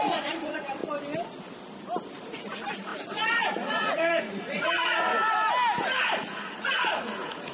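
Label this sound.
shouting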